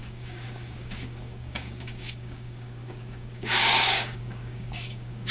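A breath drawn through a Czech M10 gas mask during a seal check: one loud, rushing breath through the mask about three and a half seconds in, after faint rustling as the mask is pulled on. A short sharp click follows near the end.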